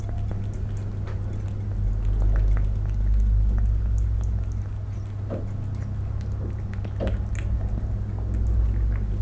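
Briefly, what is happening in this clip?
Persian cats eating up close: chewing and mouth noises as many small clicks, over a steady low hum.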